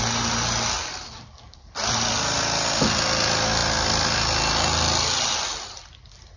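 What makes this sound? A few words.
electric fillet knife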